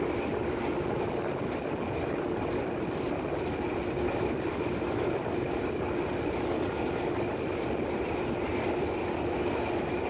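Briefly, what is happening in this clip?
Jet ski engine running at a steady cruising speed: an even drone with one constant tone, over a rush of water and wind.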